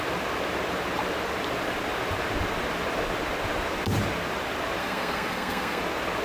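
Steady low hiss with one sharp click a little past the middle.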